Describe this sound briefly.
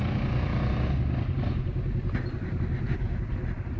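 Four-wheeler ATV engine running under throttle as the ATV is pulled out of deep mud, its tyres spinning and throwing mud, with the towing pickup truck's engine also running.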